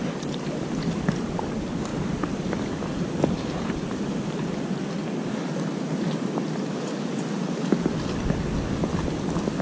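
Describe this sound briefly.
Wind and small waves lapping around a float tube, with scattered small ticks and splashes.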